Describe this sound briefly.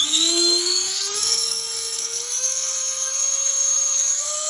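Taiwan Tornado all-metal 90 mm electric ducted fan with a 1920 kV brushless motor spooling up on a thrust test, its whine rising in pitch in steps as the throttle is slowly advanced, over a rushing of air through the duct.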